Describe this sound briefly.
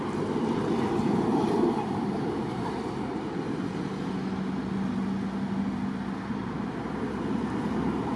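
Outdoor background noise of indistinct voices mixed with a steady hum of motor traffic.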